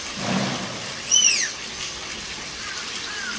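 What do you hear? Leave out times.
Lowland tapir vocalising over a steady rain-like hiss.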